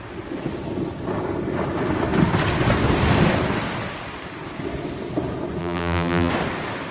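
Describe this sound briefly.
Small ocean waves breaking and washing up a coarse sand and pebble beach.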